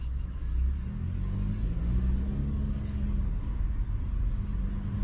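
Car engine running under low road rumble, the engine note climbing in pitch and growing louder from about a second in as the car speeds up.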